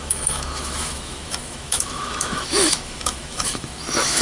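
Light clicks and taps of the small metal blade-holder parts of a Makita reciprocating saw being handled and fitted together, with a few soft rustles of handling.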